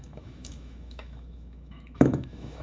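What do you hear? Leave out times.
Several sharp clicks and light taps as folding knives are handled, opened and set down on the table.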